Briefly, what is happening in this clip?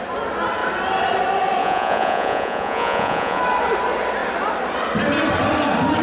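Voices of onlookers echoing in a large sports hall, with no single clear speaker.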